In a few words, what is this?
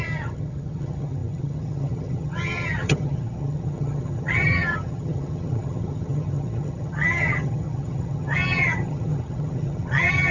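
cat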